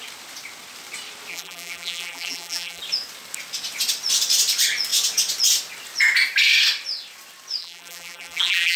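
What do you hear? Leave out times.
Aviary birds chirping and calling.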